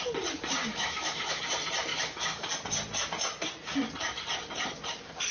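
Metal spoon stirring and scraping a thick protein-powder batter around a mixing bowl: a quiet run of soft, irregular scrapes.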